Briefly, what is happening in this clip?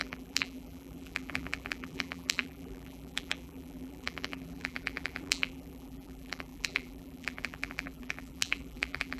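Light, faint clicking taps in quick irregular clusters, the sound of typing, over a faint steady hum.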